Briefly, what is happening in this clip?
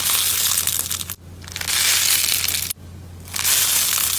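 Textured slime being torn, squeezed and stretched by hand, crackling and tearing.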